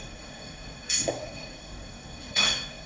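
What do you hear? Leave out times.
A metal utensil clinking against a ceramic plate of spaghetti as the pasta is stirred: four sharp, separate clinks.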